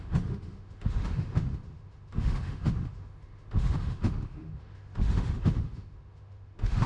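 Large in-ground trampoline taking a person's repeated bounces: a thud on each landing, about one every second and a half, six times.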